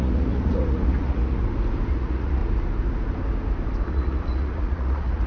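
Steady low rumble of road traffic on the bridge over the channel.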